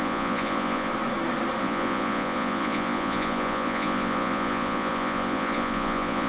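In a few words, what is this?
computer mouse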